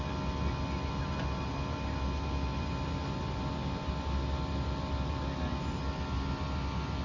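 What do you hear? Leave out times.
Steady flight-deck noise of an airliner climbing after takeoff: a constant rush and low drone of airflow and engines, with several steady hum tones running through it.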